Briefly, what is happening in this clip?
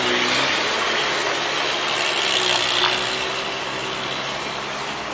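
Old Toyota 'buaya' dump truck, loaded with limestone, pulling up a gravel hill road with its engine running under load. The sound fades steadily as the truck moves away.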